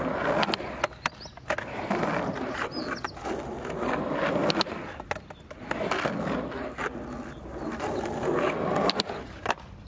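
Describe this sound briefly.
Skateboard rolling on concrete and asphalt, with repeated sharp clacks and knocks of the board against the ramp and ground as tricks are tried on a concrete quarter pipe.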